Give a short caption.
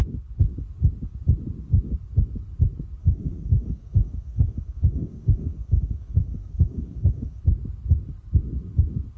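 Fast heartbeat recorded at the cardiac apex.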